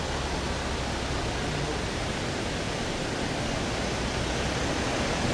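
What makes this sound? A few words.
noise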